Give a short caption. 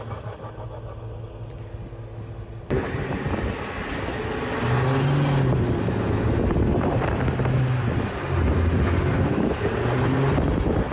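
Cummins inline-six diesel in a Ram pickup running under throttle as the truck slides through snow, its note slowly rising and falling.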